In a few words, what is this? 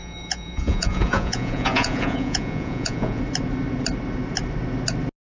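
clock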